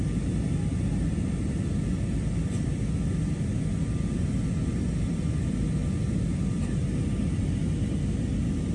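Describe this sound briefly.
Steady cabin roar of a jet airliner in flight, engine noise and rushing air heard from a window seat, during the descent on approach to landing.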